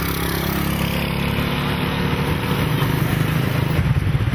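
An engine running, its pitch falling over the first two seconds or so, over a steady low hum.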